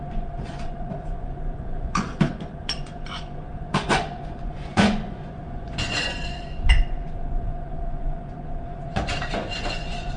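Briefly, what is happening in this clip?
Glasses and bar tools clinking and knocking as a drink is mixed and poured at a bar counter.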